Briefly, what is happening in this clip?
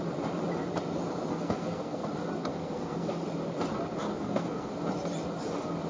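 Railway passenger coach running along the line: a steady rumble, with the wheels clicking irregularly over the rail joints.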